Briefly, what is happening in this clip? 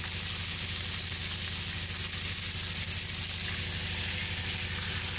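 Chilli chicken frying in oil in a pan with onion, tomato, capsicum and garlic: a steady sizzle over a steady low mechanical hum.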